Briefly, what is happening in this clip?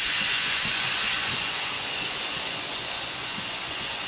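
Compressed air blasting out of the open end of a newly plumbed Prevost air line, purging the pipe-cutting shavings from the system.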